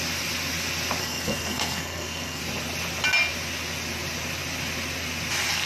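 Metal spatula knocking against an aluminium wok full of cut squash: a few light taps in the first two seconds, then one sharp, ringing clink a little past three seconds in as the spatula is set down in the pan.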